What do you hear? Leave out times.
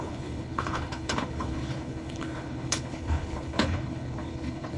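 Scattered light clicks and knocks as a new LMS 14 boiler control board in its yellow plastic housing is worked with a screwdriver and handled, over a steady low machinery hum in the boiler room.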